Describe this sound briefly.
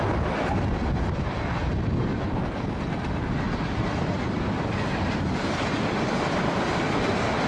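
Freight train's covered hopper cars rolling past, their steel wheels clattering over the rail joints and the crossing in a steady, loud rumble.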